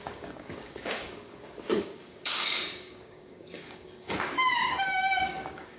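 Baby monkey giving two high squeals in quick succession about two-thirds of the way in, the first falling in pitch, after a short breathy hiss about halfway through.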